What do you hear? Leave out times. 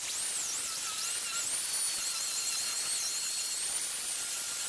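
Angle grinder with a chain carving disc cutting into wood, its sound sped up eightfold into a steady high hiss with a thin whine that keeps dipping and recovering in pitch as the disc bites.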